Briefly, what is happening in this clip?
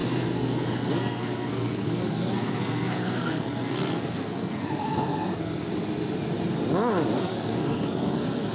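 Several motorcycle engines running and revving: a steady engine drone under repeated revs that rise and fall in pitch.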